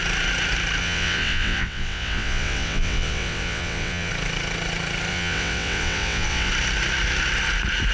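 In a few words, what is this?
kart engine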